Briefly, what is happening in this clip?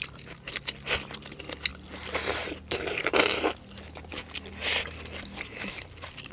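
Close-miked mukbang eating: two people chewing and biting food, with many short sharp crunches and smacks.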